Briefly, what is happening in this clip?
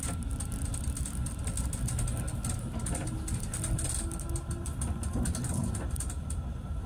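Tram running on its rails, heard from on board.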